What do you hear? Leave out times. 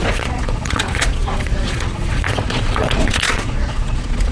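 Clear plastic vinyl pouch crinkling and crackling as it is handled and plastic toy rings are pushed into it, in irregular bursts of crackles.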